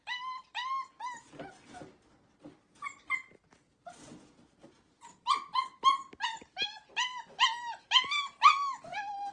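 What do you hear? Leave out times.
Four-week-old puppies whining: a string of short, high cries, each rising and falling in pitch.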